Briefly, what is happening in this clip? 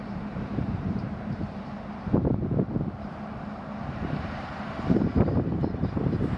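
Diesel semi-truck engine running under load as it tows a house on a low trailer, its steady drone growing as it nears and passes, with tyre and road noise.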